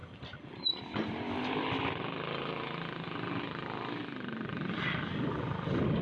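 A vehicle's engine running amid street traffic noise, its pitch rising and falling. There is a short sharp click about half a second in.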